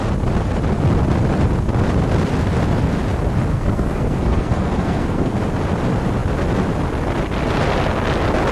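Strong hurricane wind buffeting the microphone in loud gusts, over heavy surf breaking and washing up the beach.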